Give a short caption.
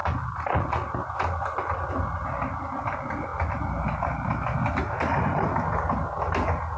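HO scale model diesel locomotive running along the track: a faint, steady electric motor whine with a low rumble under it, and scattered sharp clicks as the wheels cross rail joints and switches.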